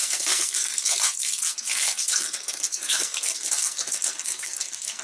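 Small clear plastic bag crinkling as it is handled in the hands, a dense run of small crackles.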